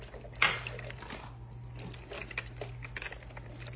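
A whisk stirring fresh blueberries through a runny gelatin-and-yogurt mixture in a plastic bowl: light wet clicks and taps, with one sharper knock about half a second in.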